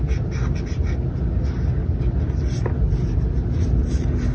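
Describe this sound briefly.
Brush-tip marker stroking lightly over sketchbook paper, in faint, irregular strokes, with a steady low hum behind them.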